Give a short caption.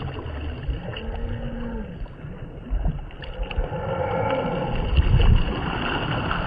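Paddle strokes dipping and splashing, and lake water lapping against a paddle board as it moves through choppy water, with short low thumps now and then.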